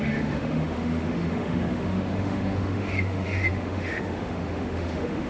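A bird calling in two quick runs of three short falling chirps, one right at the start and one about two and a half seconds in, over a low steady hum.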